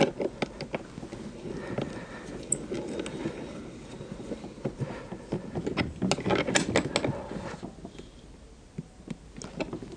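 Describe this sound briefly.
Irregular metal clicks, knocks and scrapes of cable lugs being fitted onto battery terminals and their bolts tightened with a spanner.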